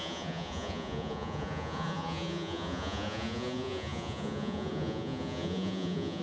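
Several motor scooters riding past one after another, their engines running and revving, with overlapping engine notes that rise and fall as each one goes by.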